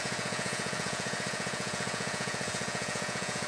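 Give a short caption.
Small petrol engine running steadily at a constant speed.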